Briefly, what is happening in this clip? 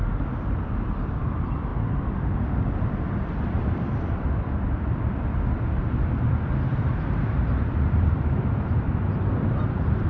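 Steady rumble of road traffic from highway overpasses.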